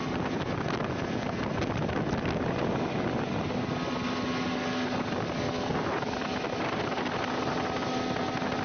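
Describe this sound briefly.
Small tour boat's engine running steadily under way, a constant drone with wind and water rush over it.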